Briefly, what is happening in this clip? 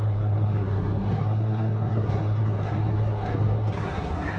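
A vehicle engine idling: a steady low drone, with a few light clicks and knocks over it.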